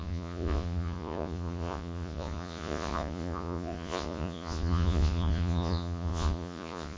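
Small waves lapping and splashing against the float tube's inflated hull, with wind buffeting the microphone.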